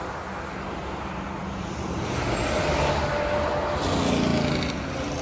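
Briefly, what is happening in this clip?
Highway traffic passing close by: a run of cars and a truck, each swelling and fading with tyre roar and engine tones that drop in pitch as they go past.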